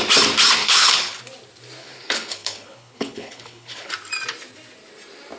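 Cordless drill backing out a screw from a letterbox, heard as a loud, pulsing run of about five bursts over a second and a half. A few clicks and knocks follow as the letterbox's inner section is lifted away.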